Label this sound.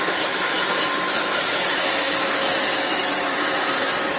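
robot vacuum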